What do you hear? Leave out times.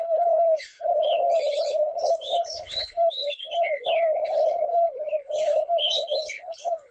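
Spotted doves cooing almost without pause, many coos overlapping, while small birds chirp high above them.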